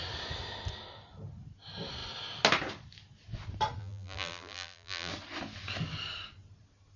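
Close handling noise from plastic disc cases and their wrapping: a few long soft hisses, each a second or so, broken by several sharp plastic clicks, the sharpest about two and a half seconds in.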